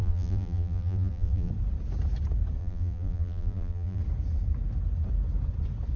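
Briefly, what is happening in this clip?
Car driving over a rough, broken gravel road, heard from inside the cabin: a steady low rumble of engine and tyres.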